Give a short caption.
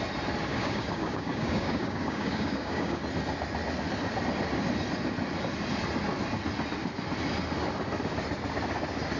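Freight train of covered hopper cars rolling past at close range: a steady, loud rumble and clatter of steel wheels on rail.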